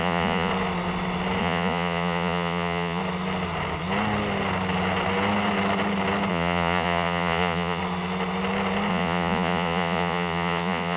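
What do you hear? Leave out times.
ST360 quadcopter's motors and propellers spinning up suddenly and running at flight speed, heard close up from on board: a loud steady buzz whose pitch wavers slightly with the throttle, with a thin high whine over it.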